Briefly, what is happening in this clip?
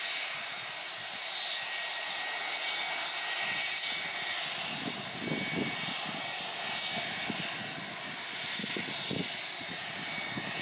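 Distant jet airliner engines running on the airfield: a steady noise with a high, even whine, broken by irregular low rumbling bumps.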